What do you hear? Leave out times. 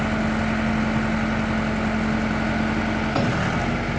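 Case 580L backhoe's four-cylinder diesel engine running steadily while the backhoe boom and bucket are worked, with a few brief knocks spread through.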